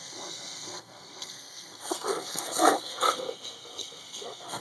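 Saint Bernard breathing and sniffing up close, with a run of short, loud breaths about two seconds in.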